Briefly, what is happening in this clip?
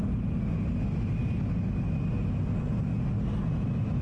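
Shinkansen bullet train running at speed, heard from inside the passenger cabin.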